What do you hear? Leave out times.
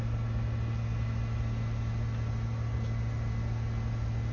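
Steady low machinery hum, one unchanging pitched drone with a fainter higher overtone over a light rushing noise.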